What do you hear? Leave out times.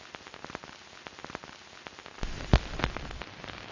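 Steady hiss with scattered sharp pops and clicks, the crackle of a worn old film soundtrack.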